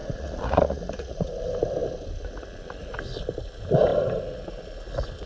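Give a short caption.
Scuba regulator breathing underwater.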